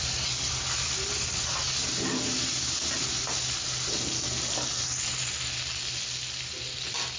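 Sliced onions and ginger-garlic paste sizzling in hot oil in a pan, stirred with a spatula that scrapes and taps against the pan a few times.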